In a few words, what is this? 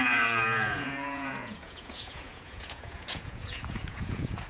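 cow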